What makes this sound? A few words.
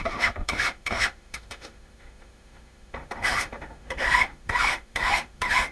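file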